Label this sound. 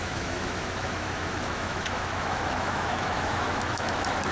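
car engine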